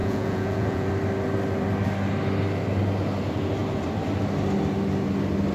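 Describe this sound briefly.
Battery-plastic washing and recycling line running: a loud, steady hum of its electric motors and machinery.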